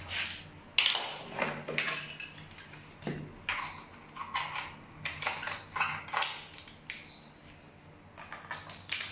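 Brass shower-mixer connectors and chrome cover flanges being worked with a wrench and by hand: irregular metallic clicks, taps and scrapes, a few at a time.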